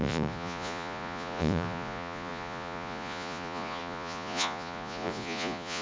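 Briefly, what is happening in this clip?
Gear being handled at the back of a pickup truck: scattered knocks, clunks and clicks of hard cases and latches.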